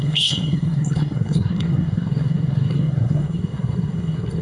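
A long-tailed macaque gives one short, high-pitched squeal about half a second in, followed by a few faint chirps, over a steady low hum.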